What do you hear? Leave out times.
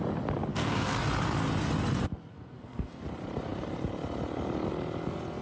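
Engine and road noise from a moving vehicle driving beside a motorcycle.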